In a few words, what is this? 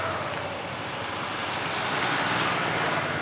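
motorcycle engine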